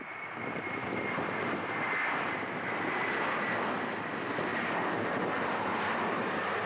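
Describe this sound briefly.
Jet engines of an Airbus A330 at takeoff thrust as it climbs away just after liftoff.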